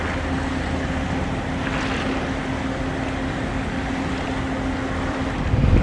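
Shoreline ambience of wind and water with a faint steady hum. About five and a half seconds in it jumps to louder wind buffeting the microphone.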